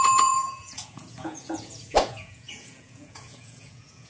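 A bright bell chime rings for just under a second at the start, then a tennis racket strikes the ball sharply about two seconds in.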